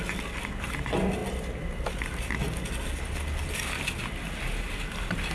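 Cavalier King Charles spaniel puppies scrambling over picture frames on artificial turf: scattered light taps and knocks over a steady low rumble.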